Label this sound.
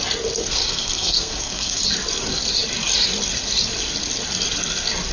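chirping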